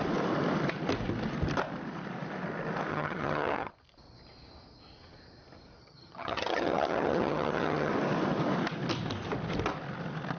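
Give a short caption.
Skateboard wheels rolling over hard ground, a steady gritty rumble with a few sharp clicks and knocks from the board.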